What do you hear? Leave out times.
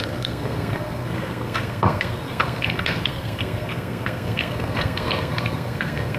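A Shih Tzu biting and crunching on a strand of dry spaghetti: faint, irregular crisp clicks and snaps.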